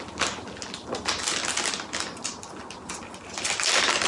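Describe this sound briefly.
Small jewelry bag being opened and handled.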